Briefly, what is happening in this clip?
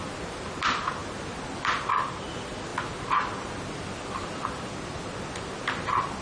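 Kitchen knife cutting vegetables on a chopping board.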